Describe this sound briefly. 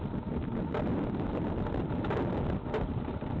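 Mountain bike riding fast down a stony, leaf-covered trail: tyres crunching over dry leaves and stones, the bike rattling and clattering with many sharp knocks, and wind buffeting the microphone.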